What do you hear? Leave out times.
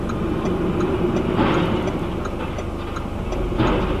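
Steady hum and road rumble inside a moving car.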